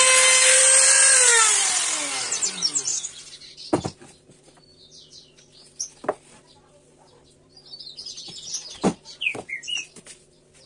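Wesco trim router running steadily, then switched off and winding down over about two seconds, its pitch falling. After it stops, a few light knocks from the wooden box being handled and set down, with birds chirping.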